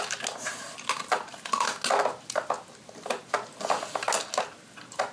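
Blue plastic Nina Ottosson dog puzzle knocking and clicking as a dog noses and mouths at its sliding drawers, in irregular taps and clatters.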